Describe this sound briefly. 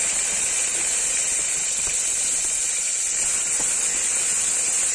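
Chopped tomatoes sizzling steadily in hot oil in an aluminium pressure cooker as they are stirred with a wooden spatula.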